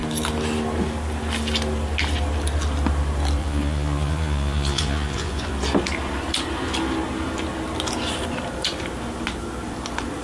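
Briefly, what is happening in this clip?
An airplane overhead.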